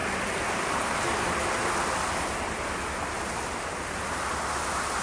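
Sea surf: a steady wash of waves with a gentle swell.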